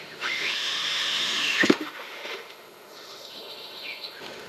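Casting reel's spool whirring as line pays out on a cast, rising and then falling over about a second and a half. It ends in a sharp knock about one and a half seconds in.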